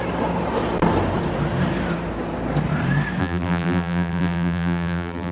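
Piaggio Ape City three-wheeler's 230cc four-stroke engine running steadily.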